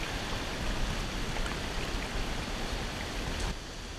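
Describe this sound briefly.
Steady rushing of water from the stream running through the narrow rock canyon.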